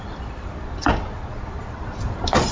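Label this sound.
footsteps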